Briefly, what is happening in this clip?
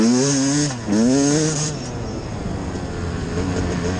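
Dirt bike engine under way, revving up and dropping off several times in quick succession as the rider works the throttle and gears.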